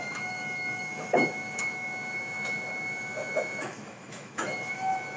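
Wing van truck's wing-lifting hydraulic pump running with a steady whine as the side wing rises, stopping about three and a half seconds in and starting again about a second later. A sharp knock about a second in.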